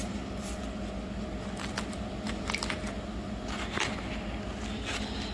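A few light clicks and taps of handling at the table, the sharpest about four seconds in, over a faint steady hum.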